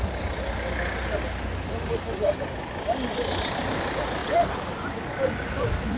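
Open-air background of a steady low traffic rumble with faint, scattered voices of people talking at a distance.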